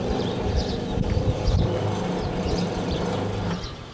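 Level-crossing barrier drive humming steadily as the booms rise, stopping about three and a half seconds in when they reach the upright position. Two short knocks come in the middle, and birds chirp throughout.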